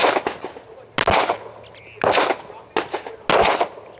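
Four pistol shots fired one at a time about a second apart, a slow, deliberate marksmanship string at a bullseye, each with a short ringing tail. A fainter shot falls between the third and fourth.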